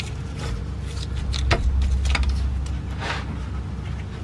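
Metal tool clinks and knocks as a breaker bar is fitted onto a socket extension seated in a rusted differential drain plug, several sharp taps with one louder knock in the middle, over a steady low hum.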